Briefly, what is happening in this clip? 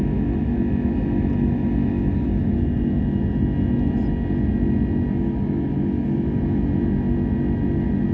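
Airliner cabin noise during the climb after takeoff: a steady engine drone with whining tones over a low roar.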